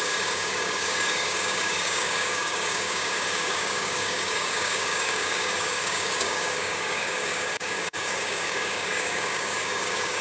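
Electric stand mixer motor running steadily as its whisk whips egg whites for a French meringue, a constant whirring hum that briefly cuts out twice about seven and a half seconds in.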